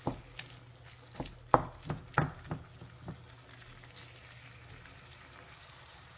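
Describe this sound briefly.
Wooden spatula scraping and knocking against a stainless steel skillet as ground beef is stirred and broken up, over a faint sizzle of the browning meat.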